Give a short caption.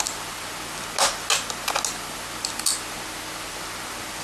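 Small precision screwdriver clicking against the screws of a MacBook Pro's aluminium bottom case as they are unscrewed: light, irregular clicks.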